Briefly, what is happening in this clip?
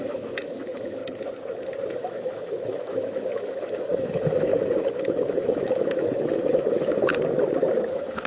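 Underwater sound picked up through a camera housing on a scuba dive.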